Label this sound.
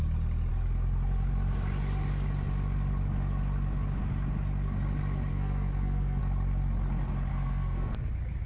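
vehicle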